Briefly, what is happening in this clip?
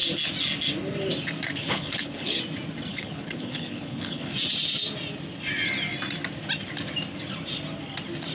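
Owl finches (double-barred finches) in a small wire cage.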